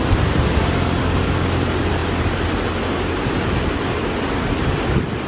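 Waterfall pouring into a plunge pool: a steady, loud rush of falling water, a little quieter and thinner after about four and a half seconds in.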